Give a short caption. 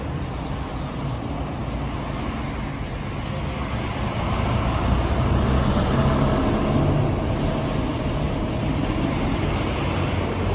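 Road traffic noise: a steady low rumble of vehicles that swells louder a few times.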